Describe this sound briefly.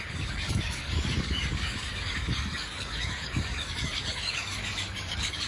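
A flock of gulls calling over one another in a feeding frenzy, with many wingbeats close by as the birds take off and wheel around.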